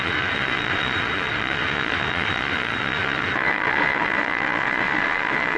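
Turbo rotor test rig running on air ducted from an Orenda turbojet: a steady rushing noise with a high whine. About three and a half seconds in it grows louder and a lower whine takes over.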